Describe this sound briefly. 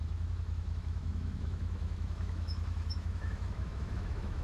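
ATV engine running steadily, a low drone that barely changes throughout.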